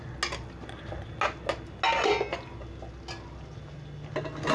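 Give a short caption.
Steel ladle stirring chickpeas into a thick masala in an aluminium pressure cooker, with irregular clinks and scrapes of metal against the pot's sides.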